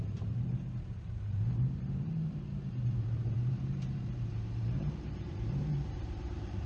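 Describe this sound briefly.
Engine of a lifted Ram pickup rock crawling up a steep ledge, revving in repeated rising and falling pushes.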